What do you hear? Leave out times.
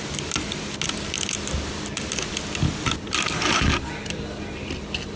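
Hand-cranked LEGO shredder chewing through a brown sheet: irregular clicks and snaps from its plastic gears and cutter teeth, with several stretches of tearing and crinkling as the sheet is ripped apart.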